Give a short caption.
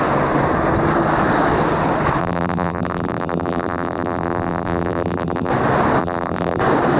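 Small waves breaking and washing up a sandy beach in swells, with wind buffeting the microphone.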